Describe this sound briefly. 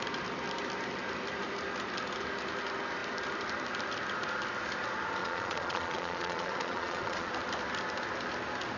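S scale model diesel train running on its track: a steady hum and whine from the locomotives' motors and gearing, with light clicking of the wheels over the rail joints.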